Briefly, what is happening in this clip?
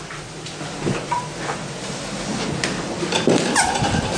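Hydraulic pump motor of a 1980 KONE platform lift humming steadily while the platform travels.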